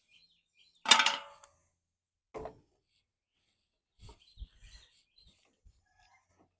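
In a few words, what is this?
metal hopper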